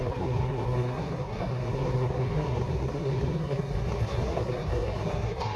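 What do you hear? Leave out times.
C6 Corvette Z06's 7.0-litre LS7 V8 at speed on a racetrack, heard from inside the cabin with wind and tyre noise.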